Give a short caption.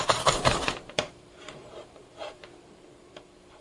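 Soldering iron tip jabbed and scraped in brass-wool tip cleaner.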